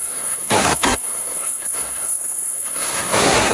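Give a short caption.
Muddy flood water rushing in a swollen river, a steady rushing noise.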